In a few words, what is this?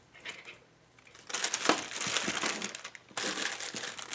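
plastic bag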